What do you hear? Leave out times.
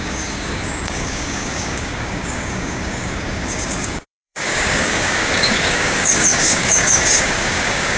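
Outdoor ambience.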